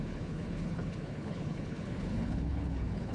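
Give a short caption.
Car engine and road noise heard from inside the cabin as the car drives slowly.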